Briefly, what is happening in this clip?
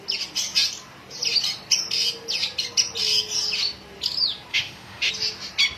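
Long-tailed shrike calling in a dense, nearly unbroken run of short, scratchy notes, a territorial challenge aimed at a rival. A few lower gliding notes sound beneath it now and then.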